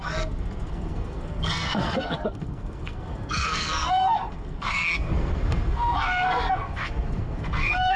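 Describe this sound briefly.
Gulls calling over and over, loud harsh calls with bending, falling ends, over a steady low rumble.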